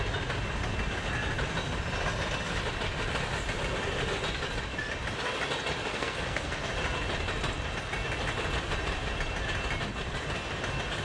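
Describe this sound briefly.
Coal train hopper cars rolling past close by: a steady rumble with the clickety-clack of steel wheels on the rails.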